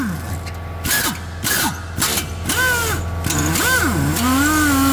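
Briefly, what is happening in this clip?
Combination wrench working the nut on a front upper control arm ball joint, with a few sharp metallic clicks from the tool against the fittings, over a steady low hum. Sliding, wavering pitched tones run in the background.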